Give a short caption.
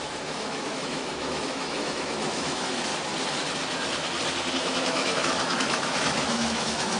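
A train running on rails: a steady, loud rattle of wheels on track that starts abruptly.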